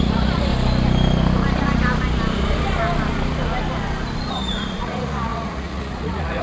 Minsheng Rd., Dahu Township - Walking in the market
Walking in the market, Binaural recordings, Sony PCM D100+ Soundman OKM II